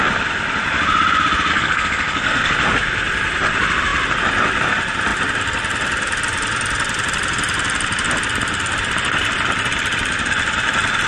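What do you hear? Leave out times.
A vehicle engine running steadily.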